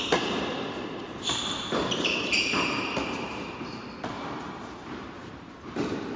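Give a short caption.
Tennis rally on an indoor hard court.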